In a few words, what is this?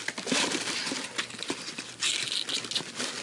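packaging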